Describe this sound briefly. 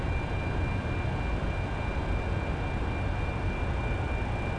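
Steady noise of a powered Boeing 747 Shuttle Carrier Aircraft's flight deck: a low rumble with a thin, steady high whine on top.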